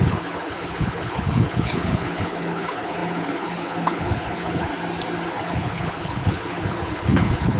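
Yellow spatula stirring and scraping a cocoa and coffee mixture in a glass bowl, with soft knocks now and then, the loudest near the end, over a steady mechanical hum.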